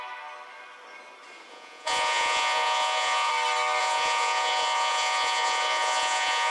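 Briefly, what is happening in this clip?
Freight locomotive's multi-chime air horn sounding for the road crossing ahead.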